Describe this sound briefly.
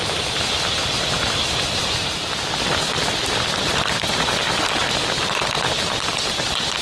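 Pot of coconut-milk noodle broth boiling over a wood fire, a steady fizzing, rain-like bubbling.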